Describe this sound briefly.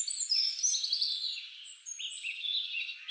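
Dense chorus of small birds chirping and trilling, many calls overlapping, with quick high chirps sweeping downward throughout.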